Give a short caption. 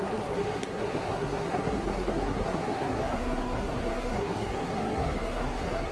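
Gree P1 portable air conditioner running: a steady noise like an electric fan with a faint steady hum in it. The indoor and outdoor sections share one cabinet, so compressor and fans run together and the unit reads about 60 decibels.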